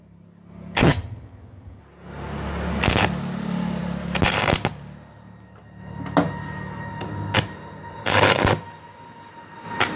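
Stick-welding arc struck again and again on steel: short, sharp crackling bursts as the electrode lays tack welds across a butt joint, about eight in all, the longest about half a second near the end, with a low hum in between.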